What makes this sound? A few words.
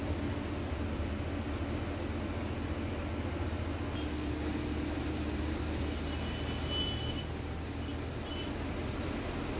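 bus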